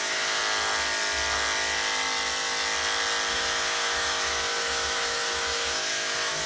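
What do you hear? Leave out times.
Electric dog grooming clippers with a #10 blade, running with a steady hum as they shave a small dog's coat close.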